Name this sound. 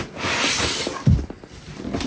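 foam packing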